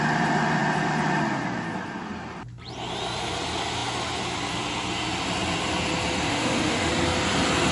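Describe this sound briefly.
Upright vacuum cleaners running on carpet.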